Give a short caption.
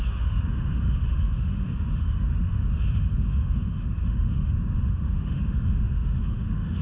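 Snowmobile running steadily along the trail: a continuous low rumble of engine and track.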